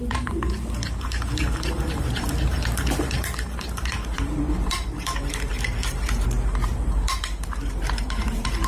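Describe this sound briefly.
Red-handled metal spoon stirring a thick chocolate-and-cream ganache in a glass baking dish. It scrapes and clinks against the glass in irregular knocks.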